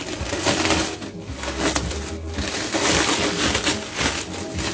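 Clear plastic wrap crinkling and rustling in irregular crackles as it is pulled and peeled off a loudspeaker cabinet.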